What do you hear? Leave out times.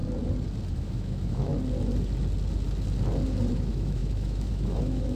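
Inside a car's cabin driving through heavy rain.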